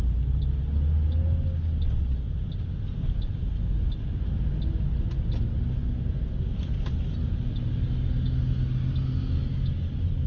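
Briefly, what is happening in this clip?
Inside a moving vehicle's cabin: engine and road noise make a steady low rumble, and the engine note rises and falls as the vehicle speeds up and slows in traffic.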